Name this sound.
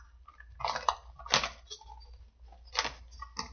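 potato chips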